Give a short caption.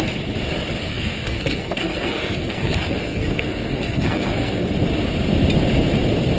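Mountain bike riding fast down a rough dirt and rock singletrack, heard from a helmet camera: wind rumble on the microphone over the tyres and the bike rattling on the rough ground.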